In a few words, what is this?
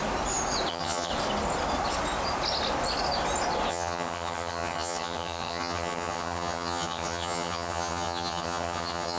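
bird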